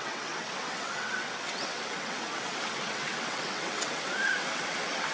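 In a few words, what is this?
baby monkey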